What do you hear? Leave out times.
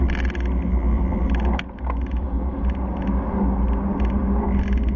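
Wind and road noise picked up by a camera mounted on a moving bicycle: a steady low rumble from the tyres on asphalt and the wind, with frequent small rattles and clicks from the mount.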